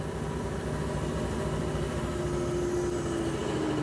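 Shop air compressor running steadily, its piston pump giving a fast low pulsing, with a humming tone that sags slightly in pitch near the end.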